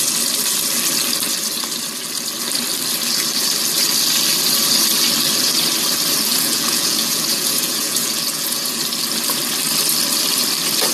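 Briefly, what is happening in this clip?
Bone-in ribeye steak searing in a hot cast-iron skillet: a steady sizzle of hot fat and foaming butter, with a few faint clicks.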